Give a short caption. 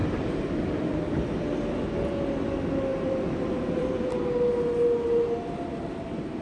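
R142A subway car running under way.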